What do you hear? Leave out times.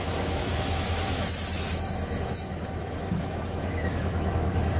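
Diesel locomotive of a container freight train running at low speed, its engine a steady low drone.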